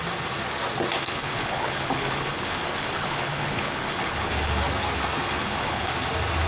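Hot oil sizzling steadily as cabbage Manchurian dough portions are dropped into a kadhai and deep-fry one by one, with a few sharp clicks about a second in.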